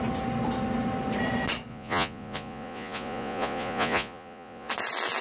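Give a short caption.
Wire-feed welder arc: a few sharp crackles as the arc starts and stops.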